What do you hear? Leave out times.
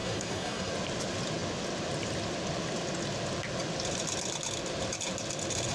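A spoon rubbing cooked blackcurrants through a fine metal mesh sieve, with fast scraping strokes against the wire.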